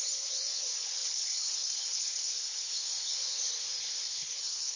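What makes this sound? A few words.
insects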